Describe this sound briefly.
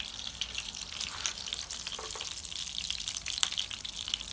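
Crumbed pork chops sizzling in shallow oil in a frying pan: a steady dense crackle with a few sharp clicks over it.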